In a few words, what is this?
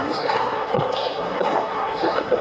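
footsteps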